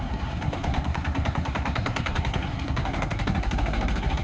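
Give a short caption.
Single-cylinder diesel engine of a three-wheeled công nông dump truck running with a rapid, even knocking beat, steady throughout.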